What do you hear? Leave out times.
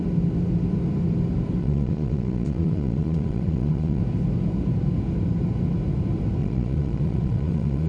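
Cabin noise of a Boeing 737 descending on approach: the steady drone of its jet engines and the rush of air past the fuselage.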